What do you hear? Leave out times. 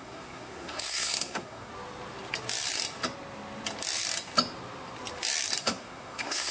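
Ratchet wrench clicking as it turns a thread tap by hand into an aluminium BMW motorcycle cylinder head to cut a spark plug thread.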